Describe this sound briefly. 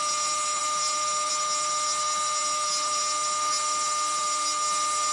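CNC router spindle running at speed, its single-flute 1/4-inch carbide end mill cutting MIC6 cast aluminum plate dry in shallow 1 mm passes. The result is a loud, steady high-pitched whine over a hiss that does not change.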